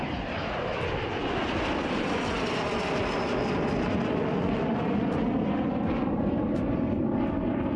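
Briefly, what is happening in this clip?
Jet engine of the Bayraktar KIZILELMA unmanned fighter as it flies past and climbs away.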